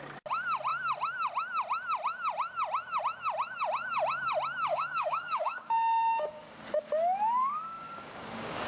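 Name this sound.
siren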